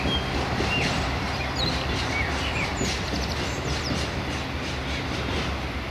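Diesel train's engine running with a steady low hum, with a few short high chirps about a second or two in.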